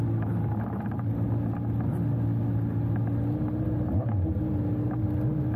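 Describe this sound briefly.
Speedway sidecar engine running at a steady, unchanging pitch, heard close up.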